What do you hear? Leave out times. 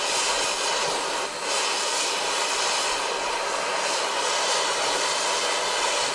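Handheld gas-canister torch burning with a steady rushing hiss, heating a knife's tang so it can be fitted into its wooden handle.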